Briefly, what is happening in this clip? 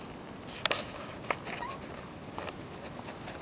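Scattered crunches and clicks of footsteps on a snowy path.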